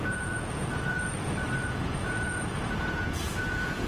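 A truck's reversing alarm beeping steadily at one pitch, about one and a half beeps a second, over a low traffic rumble.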